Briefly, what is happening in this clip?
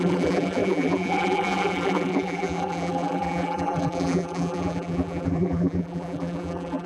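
A Südostbahn Traverso, a Stadler FLIRT electric multiple unit, pulling out of a station and running past. Its electric running gives a steady high whine of several tones over the rumble of the wheels.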